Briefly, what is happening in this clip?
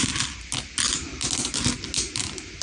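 M&M's candies clicking and rattling against one another and the bowl as fingers push and sort them: a steady run of small, irregular clicks.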